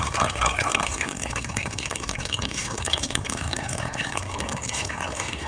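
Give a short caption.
Water from a small tabletop fountain trickling and splashing down its rock-like tiers into the basin.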